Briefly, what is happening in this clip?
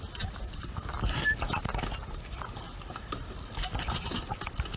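Small water patter and lapping against a boat's hull.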